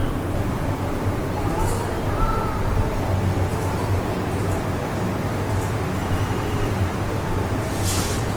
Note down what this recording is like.
recording from my balcony. with somebody playing soprano saxophone and distant sounds from the annual rotterdam city race.